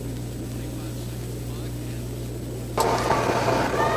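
Low, steady electrical hum from an old recording under faint background noise. About three seconds in, the background noise steps up and becomes brighter, with a faint click or two.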